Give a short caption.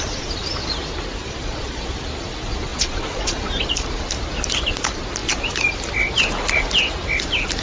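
Small birds chirping on and off over a faint outdoor background.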